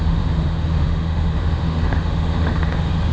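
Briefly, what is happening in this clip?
Jodel DR1050 light aircraft's engine and propeller running steadily at high power while the plane rolls along a grass runway.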